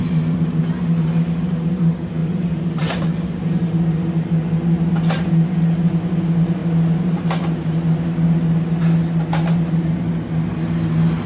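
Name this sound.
concrete paver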